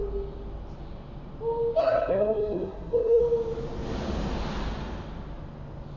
loading... - 2 students singing in a hall
מחוז ירושלים, ישראל, 30 April 2018, 12:40